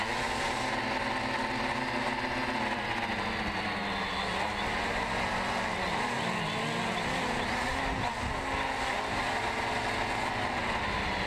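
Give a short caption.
DJI Phantom 2 quadcopter's four motors and 9-inch carbon-fibre propellers running in flight, heard from the camera on the drone itself. Its pitch rises and falls several times as the drone manoeuvres.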